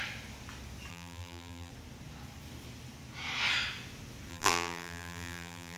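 Armadillo snorting: two short breathy huffs, one at the start and another about three and a half seconds in, with a single sharp tap just after the second.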